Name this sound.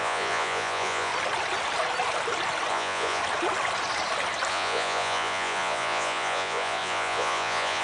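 stream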